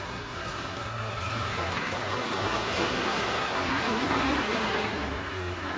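A passing vehicle: a broad rushing engine noise that swells to a peak a few seconds in and then fades.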